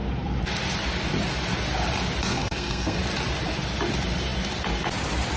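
Curry frying and sizzling in a pan as it is stirred. The sizzle comes in under half a second in, and the spatula clicks sharply against the pan about two seconds in and twice near the end.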